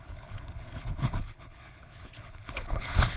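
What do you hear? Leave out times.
A small plastic snow shovel scraping and bumping across packed snow.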